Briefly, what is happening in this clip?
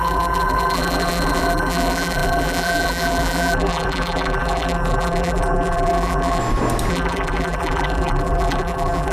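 Hologic DEXA body scanner's motors whining steadily as the table and overhead scanning arm move through a whole-body scan. The pitch changes in steps a few times as the motion changes.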